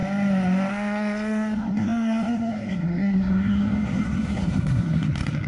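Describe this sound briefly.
Rally car engine held at high revs at full throttle, the pitch steady with small wavers.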